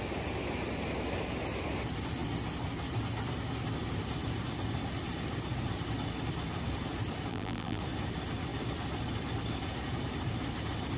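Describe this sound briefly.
Minneapolis Moline corn sheller running steadily while shelling ear corn, its augers pouring shelled kernels into a wagon.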